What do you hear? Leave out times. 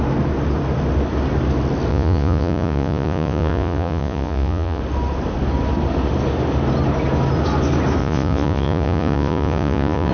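Heavy diesel machinery running steadily: a crawler bulldozer's engine close by.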